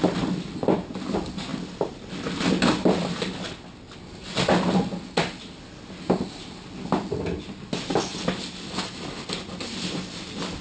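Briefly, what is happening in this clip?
Dishes and cutlery clinking and knocking in a kitchen sink during washing up: irregular clinks and clatters, some much louder than others.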